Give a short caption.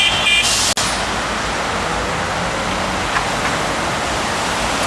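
Steady road traffic passing at a busy intersection, with a few short car horn toots scattered through.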